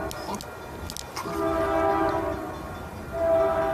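A Union Pacific diesel locomotive's air horn sounds a steady chord in separate blasts: one ends just as the sound begins, another runs for over a second starting about a second in, and a third starts near the end. In the first gap come a few sharp knocks close to the microphone.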